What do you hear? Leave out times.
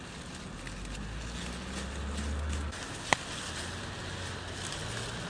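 Crackling rustle of ivy leaves being handled, over a low rumble.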